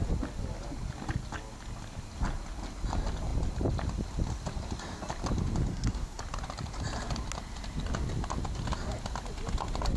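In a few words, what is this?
steam locomotive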